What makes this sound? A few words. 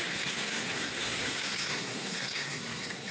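clinking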